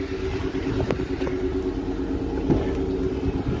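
Steady low hum of a running car engine, heard from inside the car, with a couple of faint knocks.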